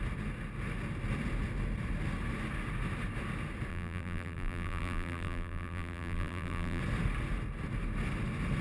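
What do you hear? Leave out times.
Strong wind buffeting the camera's microphone: a steady low rumble with hiss over it.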